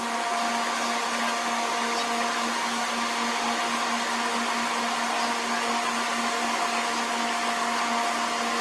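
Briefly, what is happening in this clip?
Steady mechanical hum over a hiss, with a low tone and a few higher tones that hold unchanged throughout.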